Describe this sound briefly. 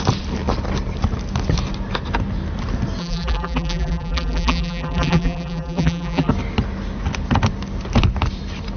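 Ratchet wrench with a socket undoing bumper screws under a car's wheel arch.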